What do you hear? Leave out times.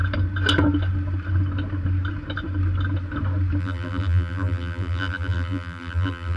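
Steady low rumble and rattle of a tractor-drawn Lemken Variopack furrow press rolling over freshly ploughed soil behind a Massey Ferguson 7485 and Lemken Europal plough, picked up through the press itself.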